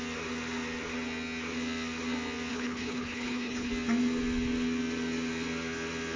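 Toilet plumbing droning with a steady, foghorn-like hum as the toilet flushes and refills: one low tone with overtones. A little over three and a half seconds in it steps up slightly in pitch and grows louder.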